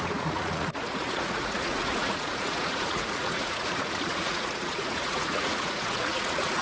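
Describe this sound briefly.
Mountain stream rushing.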